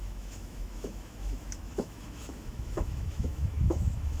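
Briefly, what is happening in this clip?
Trainers tapping and scuffing on a foam exercise mat and wooden decking during mountain climbers: light, irregular taps.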